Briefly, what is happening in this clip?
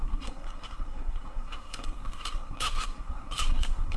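YJ Yusu R 4x4 speed cube being turned by hand for its first turns out of the box: quick runs of plastic clicking and clacking as the layers turn.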